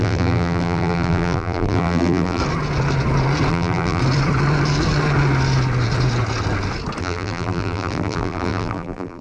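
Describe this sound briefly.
Homemade electric dirt bike riding over a gravel track: tyres crunching on loose stones and the bike rattling.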